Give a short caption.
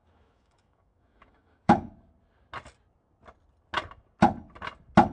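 Sharp metallic clanks from a jack raising a Holden VY ute's diff centre.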